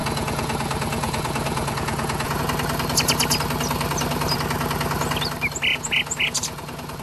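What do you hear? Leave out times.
Tractor-style engine running steadily with an even rhythmic beat.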